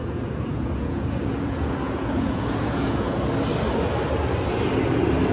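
A steady low engine rumble with a faint hum that grows gradually louder.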